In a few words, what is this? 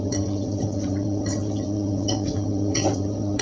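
fork and bowl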